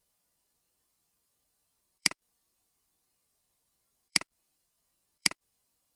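Three sharp computer mouse button clicks, each a quick press-and-release double click sound, about two seconds in, four seconds in and a second later, with near silence between them.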